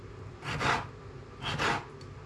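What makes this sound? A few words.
kitchen knife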